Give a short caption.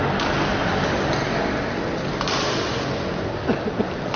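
Badminton rally.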